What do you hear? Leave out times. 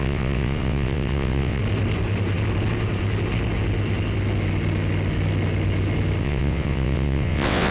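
NHRA nitro funny car's supercharged V8 running at a steady idle, heard from inside the cockpit and so loud that the recording is overloaded.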